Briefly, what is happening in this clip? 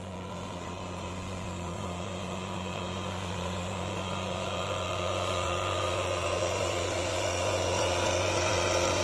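Small two-stroke engine of a backpack power duster running steadily at high speed with the rush of its blower, blowing sulphur dust over chilli plants. It grows louder as it comes close.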